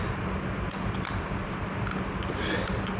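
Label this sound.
brake caliper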